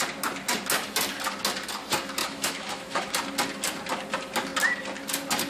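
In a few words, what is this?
treadmill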